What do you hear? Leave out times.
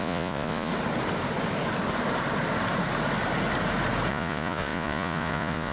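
A shallow, rocky mountain stream flowing steadily over stones, giving an even sound of running water.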